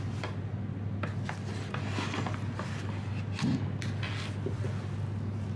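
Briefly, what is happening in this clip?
A cardboard fireworks battery box being handled on a wooden table: scattered taps, scrapes and knocks as it is picked up and turned.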